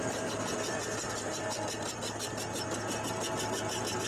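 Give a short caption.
Heavy diesel engine of a tracked drainage pipe-laying machine running steadily under load.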